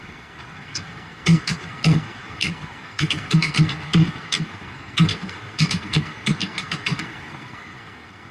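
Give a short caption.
Typing on a computer keyboard: a few separate clicks.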